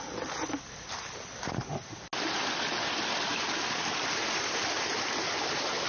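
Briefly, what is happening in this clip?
A few soft bumps.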